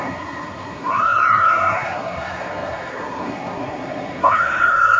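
Cats meowing in long, drawn-out yowls, several pitches overlapping; a louder yowl rises in about a second in and another near the end.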